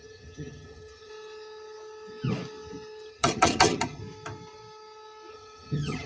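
A wooden spoon stirring and scraping thick chowder in a stainless steel pot, in three short bouts, the loudest about three and a half seconds in. Under it runs a steady high-pitched hum.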